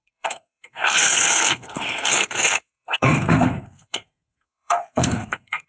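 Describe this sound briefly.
Spanner and steel fittings clinking and clanking in short bursts with gaps between, as a tractor's power steering cylinder and its hydraulic fittings are unbolted.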